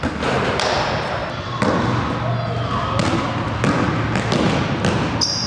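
A basketball bouncing and thudding on a hardwood gym floor during dribbling and jump-shot drills, in a string of irregular sharp bounces. Short high sneaker squeaks on the hardwood come right at the start and again about five and a half seconds in.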